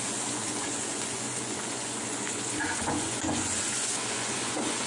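Freshly added chopped onions sizzling in hot oil in a metal kadai, a steady frying hiss. A metal ladle clicks against the pan a few times a little past the middle as the onions are stirred.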